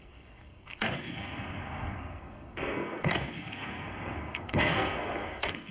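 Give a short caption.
AR-15 rifle shots fired from shooting benches.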